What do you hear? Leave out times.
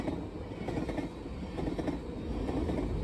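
Empty oil tank cars of a freight train rolling past, wheels clicking rhythmically over rail joints above a steady rumble.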